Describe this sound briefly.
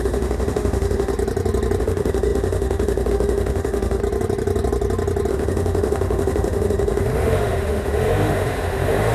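2020 Polaris RZR XP4 Turbo's turbocharged twin-cylinder engine idling through a freshly fitted Gibson Performance dual exhaust.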